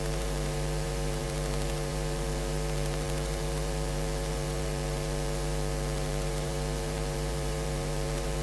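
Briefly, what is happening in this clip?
Steady electrical hum made of several constant tones over a faint hiss, unchanging throughout.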